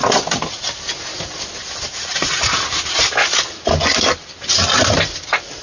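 Small plastic microswitches salvaged from microwaves clattering and rustling on a metal-topped bench as a gloved hand sorts through the pile and picks one up, in several short irregular bursts, the loudest about four and five seconds in.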